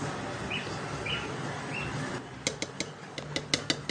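A packet of whipped-cream powder crackling and tapping as it is emptied into a blender jar: a quick run of sharp clicks in the second half, over a steady background hum.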